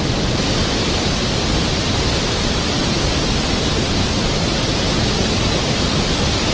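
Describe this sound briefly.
River water rushing over rocky rapids and small cascades: a steady, unbroken roar of whitewater.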